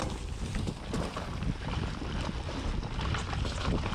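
Mountain bike descending a dirt trail at speed: wind buffeting the action camera's microphone over a steady rumble from the tyres, broken by several sharp knocks and rattles from the bike over bumps, the loudest about a quarter second in.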